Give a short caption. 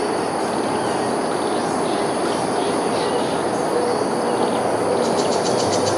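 Morning outdoor ambience: a steady high-pitched insect drone over a continuous background hum.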